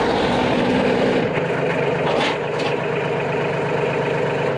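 LS compact tractor's diesel engine running as the tractor drives past, its low rumble fading as it moves away, with a short sharp noise about two and a half seconds in.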